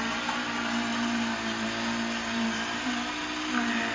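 Concrete mixer truck running steadily while discharging concrete down its chute, a loud, even mechanical hum with a held tone.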